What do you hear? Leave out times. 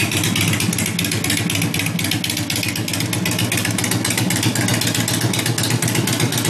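Harley-Davidson Softail Deuce's V-twin idling steadily through a Vance & Hines 2-into-1 exhaust with the baffles removed.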